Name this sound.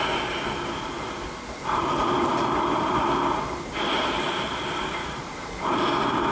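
breathing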